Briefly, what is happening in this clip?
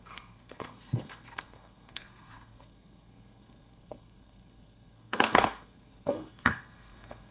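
Plastic measuring spoons clicking and clattering against each other and a baking powder can as half a teaspoon is measured out. The clicks are scattered and uneven.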